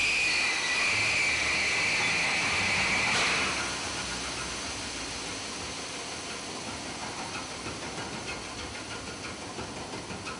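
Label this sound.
marine diesel engine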